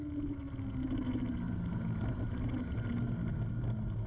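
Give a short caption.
Kawasaki ZX-6R 636 inline-four engine running hard on the move, heard from onboard. Its pitch sags and recovers several times as the rider brakes and gets back on the throttle, over heavy wind noise on the microphone.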